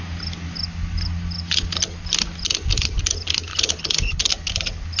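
Ratchet strap being cranked tight on a timber post to draw it plumb: a run of sharp ratchet clicks, about three or four a second, starting about one and a half seconds in.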